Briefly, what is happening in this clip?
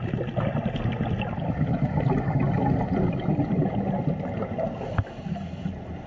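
Scuba diver's breathing heard underwater.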